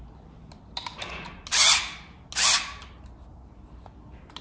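A few light clicks, then two short rasping bursts about a second apart, as an e-bike's handlebar display mount is worked into place on the handlebar.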